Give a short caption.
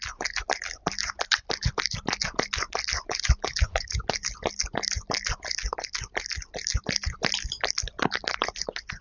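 A cat eating soft chicken-breast puree close to a microphone.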